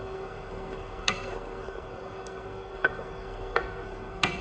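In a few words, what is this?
stirring spatula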